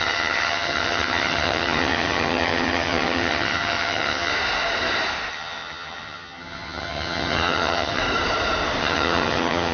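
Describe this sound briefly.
E231/E233-series electric commuter trains passing at speed, about 80–95 km/h, one after another: a continuous loud rush of wheels on rail with steady whining tones.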